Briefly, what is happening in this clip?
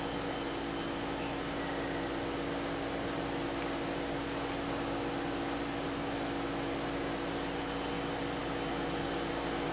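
Diamond America TF200 twin-feed extruder running steadily as its twin screws draw chunks of silicone into the feed section. The machine's drive gives a constant hum under a steady high whine.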